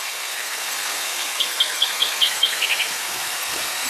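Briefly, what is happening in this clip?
Small songbirds singing in the background: several short phrases of rapidly repeated high notes.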